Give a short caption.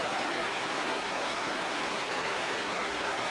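Amidagataki, a waterfall about 60 m high, pouring into its plunge pool: a loud, steady rush of falling water.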